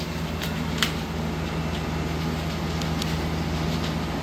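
Steady low hum of room cooling equipment, a wall air conditioner and fan, with a few faint clicks from the camera being handled under the benchwork.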